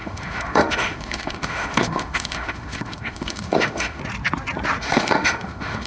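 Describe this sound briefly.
Tennis rally.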